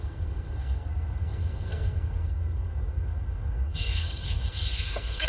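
Wind rumbling on the microphone. About three and a half seconds in, a steady hiss joins it, and near the end there is a single sharp knock.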